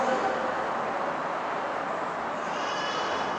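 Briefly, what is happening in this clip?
Motorway traffic passing below at speed: a steady rush of tyres and engines from cars and lorries, swelling a little as vehicles go by.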